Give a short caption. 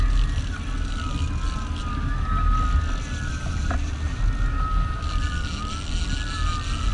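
Steady low rumble of the boat's engine running under way, with a high whine that wavers up and down in pitch throughout.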